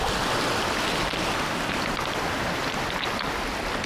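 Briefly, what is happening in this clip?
Small lake waves washing onto a shore of flat shale stones: a steady rush of water, with scattered light clicks.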